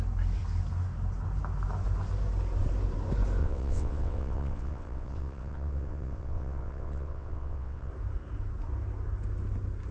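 Low, uneven rumble of wind buffeting the camera microphone outdoors, with faint rustling over it.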